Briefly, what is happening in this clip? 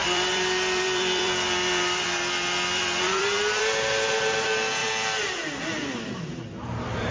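Sport motorcycle engines revving hard, their pitch sweeping up and down several times.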